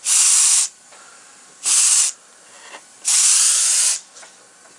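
Airbrush spraying a light coat of paint in short on-off bursts of hissing air, three in a row with a fourth starting at the end.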